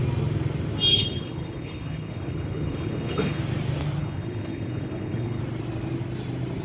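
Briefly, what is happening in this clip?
Steady low rumble of street traffic.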